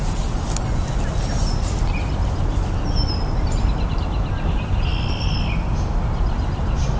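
Outdoor garden ambience: a steady low rumble with small birds chirping on and off, several short calls and a brief trill a little past the middle.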